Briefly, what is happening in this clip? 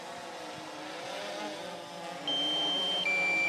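Quadcopter drone's propellers humming with a wavering pitch as it descends on automatic return-to-home after a low-battery warning.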